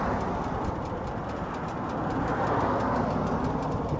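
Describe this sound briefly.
Road traffic passing: a rushing tyre-and-engine noise swells and fades in slow waves.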